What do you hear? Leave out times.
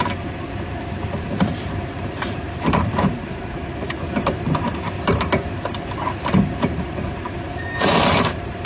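Scattered metal clicks and taps of a socket, extension and cordless ratchet being worked onto a nut in a car's steering linkage.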